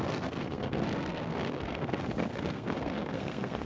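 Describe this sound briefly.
Steady rush of wind buffeting the camera microphone at downhill longboarding speed.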